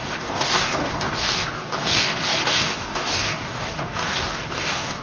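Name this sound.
grill brush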